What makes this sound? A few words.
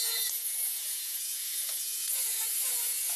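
angle grinder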